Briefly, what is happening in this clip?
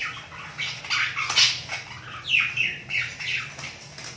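Budgerigar (budgie) chirping.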